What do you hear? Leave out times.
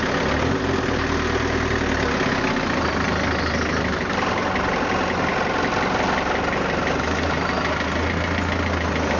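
Tow vehicle's engine running under load as it pulls a dead Land Rover Series 3 on a tow strap.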